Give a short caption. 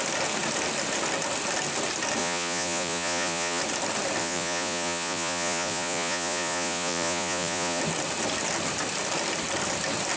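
Heavy rain pouring steadily: a dense, even hiss that does not let up.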